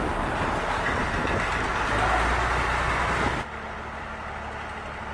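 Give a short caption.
A boat's engine running loud and close, with a dense rushing noise over a low rumble.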